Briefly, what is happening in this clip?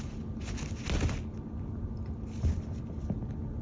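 Caique parrots biting and gnawing on a wooden chopstick: scattered small clicks and crunches.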